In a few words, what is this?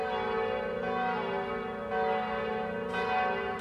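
church bell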